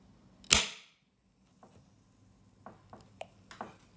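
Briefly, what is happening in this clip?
Ring-pull on an aluminium can of carbonated soda cracked open: a sharp pop with a short hiss of escaping gas.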